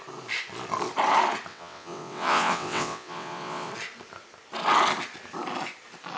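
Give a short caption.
Jack Russell terrier growling in rough play, tugging at a rope toy, in irregular loud surges that go on with hardly a pause.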